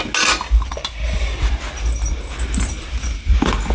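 Stainless steel plates, bowls and a ladle clinking and knocking as food is served, with a sharper knock just before the end as a plate is set down on the floor.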